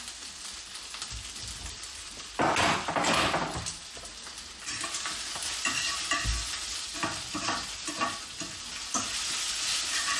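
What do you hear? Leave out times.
Spinach sizzling in hot oil in a nonstick frying pan as it is stirred, with the utensil clicking and scraping against the pan now and then.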